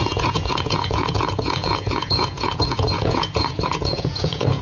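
Metal spoon beating instant coffee and sugar in a glass, clicking against the glass several times a second as the mixture is whipped into a thick paste. Two louder short sounds stand out about three and four and a half seconds in.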